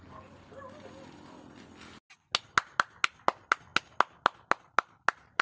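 Fast, evenly spaced hand claps, about four a second, starting a little over two seconds in after faint outdoor background.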